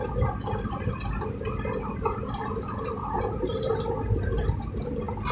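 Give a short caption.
Minibus engine and road rumble heard from inside the cabin, low and steady.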